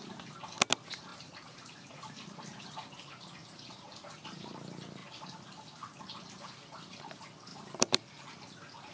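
Long-haired orange cat purring while a hand strokes its head, the purr swelling and fading in waves under a light rustle of fur. Two sharp double clicks cut through, about a second in and near the end.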